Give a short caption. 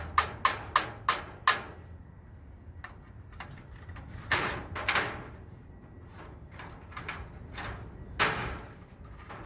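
Steel Core 4-ton come-along cable winch being ratcheted by hand.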